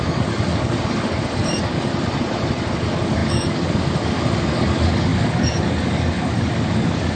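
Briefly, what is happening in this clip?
MrCool Universal 4-ton inverter heat pump outdoor unit running in heating mode in sub-zero cold: steady fan noise with a low compressor hum.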